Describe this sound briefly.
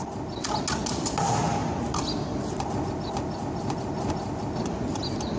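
Soccer ball knocking a few times on brick paving over a steady background hiss.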